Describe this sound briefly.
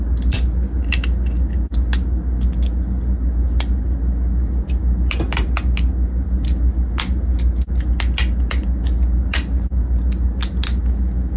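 Irregular sharp clicks and snaps of hard 3D-printed plastic parts of a ratchet-jointed figure being pressed and fitted together by hand, some coming in quick clusters. A steady low hum underneath.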